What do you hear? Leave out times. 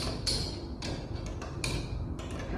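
Small open-ended spanner clicking against the nut and steel flange as it is worked round a few turns at a time, tightening the exhaust downpipe to the manifold. About seven or eight light, irregular metallic clicks.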